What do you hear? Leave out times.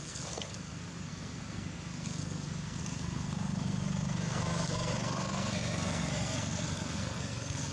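A motor engine passing by.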